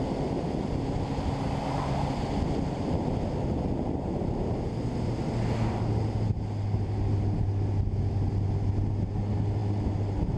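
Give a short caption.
Heavy wind noise buffeting the microphone of a camera travelling at road speed on a motorcycle, with the engine's steady hum beneath it; the engine's pitch rises several times as it accelerates through the gears.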